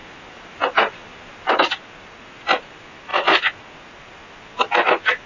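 Wooden mallet striking the handle of a wooden-handled chisel cutting into a spruce beam: sharp knocks in quick clusters of one to four, about five clusters.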